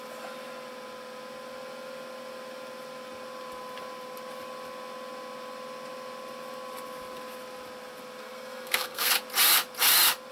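Cordless drill boring a hole through a wooden frame piece: after a faint steady hum, the trigger is squeezed in about five short loud bursts from about nine seconds in, then held so the drill runs continuously near the end.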